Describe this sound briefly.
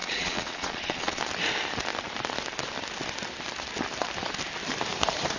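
Shallow floodwater running over a concrete lane, a steady splashing rush.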